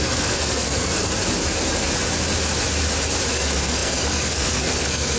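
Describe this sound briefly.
Moving Coaster diesel locomotive heard from the cab: a steady loud rushing noise over a low engine drone.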